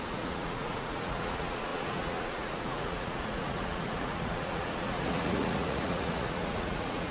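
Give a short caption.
Heavy surf breaking and churning in white foam against the base of a sea cliff, heard from above as a steady rushing noise.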